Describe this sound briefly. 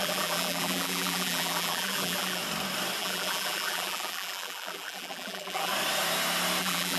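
Corded reciprocating saw cutting through drywall. It runs steadily in four long stretches with short pauses between them.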